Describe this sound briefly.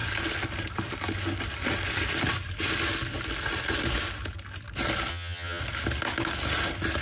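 Plastic bubble wrap crinkling and rustling as it is handled and pulled off a package, with irregular crackles and a few louder sharp crinkles.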